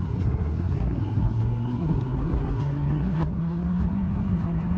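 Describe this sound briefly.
Ducati Panigale 1299S V-twin engine pulling at speed.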